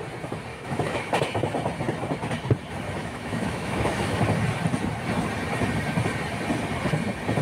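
Continuous rumble of a moving vehicle with irregular rattling and clattering.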